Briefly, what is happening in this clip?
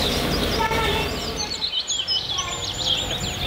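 Many small songbirds chirping and singing, a dense run of short, high calls.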